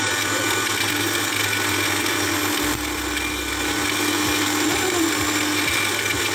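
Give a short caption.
Electric countertop blender grinding dry spices for a baharat spice mix, its motor running steadily at full speed with a constant whine.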